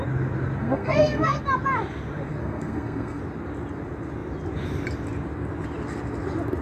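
A child's high voice calls out briefly about a second in, then only low steady outdoor background noise.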